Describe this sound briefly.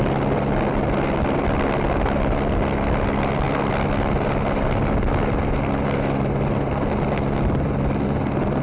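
Helicopter cabin noise: a steady drone from the engine and rotor, with a constant low hum that holds one pitch throughout.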